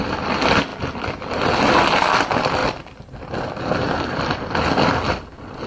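Clear plastic bag crinkling and rustling as it is handled and pulled open to free a small plush toy, in irregular spells with short pauses.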